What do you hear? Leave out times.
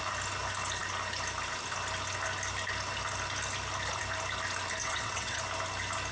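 Petrol trickling in a thin, steady stream through a Dellorto carburettor jet into a measuring cylinder of fuel, gravity-fed from an upturned plastic bottle during a timed flow test of the jet. A faint low hum lies beneath.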